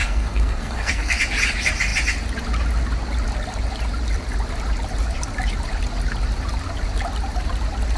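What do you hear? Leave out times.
A shallow pebbly stream trickling steadily, with a steady low rumble underneath. A bird calls over it in several bouts of rapid chattering.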